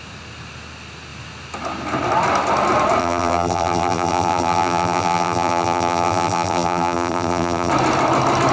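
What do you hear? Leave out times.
Domestic electric sewing machine stitching a seam through pieced quilt-block fabric.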